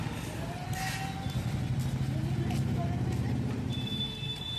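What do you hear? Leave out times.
Street traffic.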